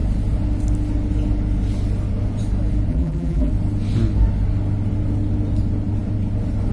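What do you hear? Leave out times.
ER9M electric multiple unit running, heard from inside the carriage.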